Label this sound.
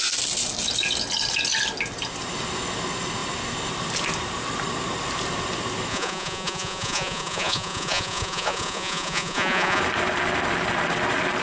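knife chopping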